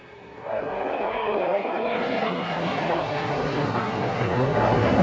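Aircraft flying low overhead: a rushing engine noise that swells sharply about half a second in and keeps growing louder.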